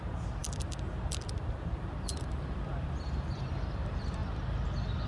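Low, steady rumble of approaching Norfolk Southern diesel locomotives, slowly growing louder, with a few sharp clicks about a second in and again after two seconds.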